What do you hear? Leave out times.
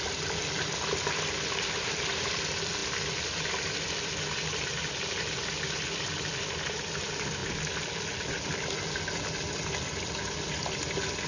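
Whole fish deep-frying in hot oil in a steel pot: a steady, dense crackling sizzle.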